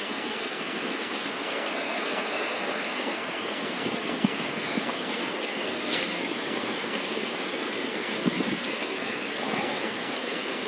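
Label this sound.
background noise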